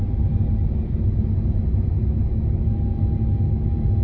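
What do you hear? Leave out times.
Airbus A350-900's Rolls-Royce Trent XWB-84 turbofan engines at takeoff power, heard from a cabin window seat near the wing.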